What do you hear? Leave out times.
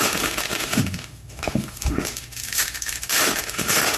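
Trading-card pack wrappers crinkling in irregular bursts of wrapper noise as packs are opened.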